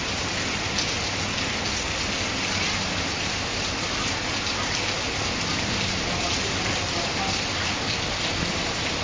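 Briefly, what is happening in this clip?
Heavy rain pouring steadily onto wet pavement, a dense even hiss.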